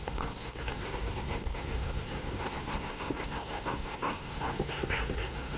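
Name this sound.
dog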